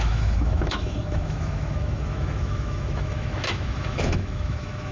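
A car door being opened and shut as someone climbs out of a parked vehicle, with handling knocks and clicks. A low rumble fades in the first second, and the loudest knock comes about four seconds in.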